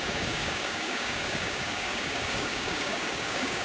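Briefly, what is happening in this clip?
Fast-flowing stream rushing over stones, a steady even rush of water.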